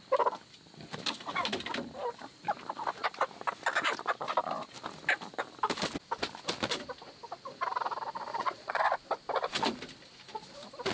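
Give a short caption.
Chickens clucking and squawking.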